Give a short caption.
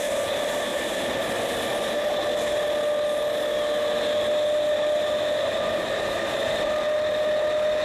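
GEC G315BZ DC traction motors of a British Rail Class 317 electric multiple unit whining under power, the pitch rising slowly and steadily as the train gains speed, over a steady hiss of running noise.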